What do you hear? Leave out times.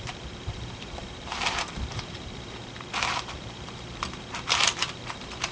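Shengshou 4x4 Morphix puzzle cube being turned by hand: faint, short plastic clicks and scrapes of its layers turning, about a dozen at irregular intervals with pauses between.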